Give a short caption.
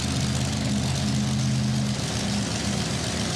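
Chevrolet-powered mini rod pulling tractor's engine idling with a steady low rumble, its pitch shifting a little as the throttle is eased on and off.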